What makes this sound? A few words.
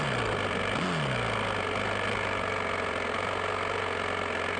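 dirt bike engine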